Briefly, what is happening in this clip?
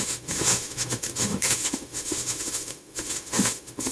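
Boat-tailed grackle scratching, tapping and rustling as it hops and pecks at a rug.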